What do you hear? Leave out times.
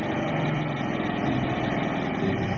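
Heavy dump truck diesel engines running steadily while the tipper beds are raised to unload soil.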